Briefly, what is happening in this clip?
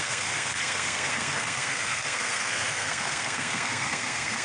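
Man-made stone waterfall pouring over stacked rocks into a pond: a steady rush and splash of falling water.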